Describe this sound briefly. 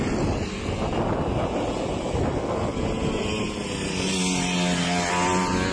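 A motor vehicle engine running, with wind noise on the microphone.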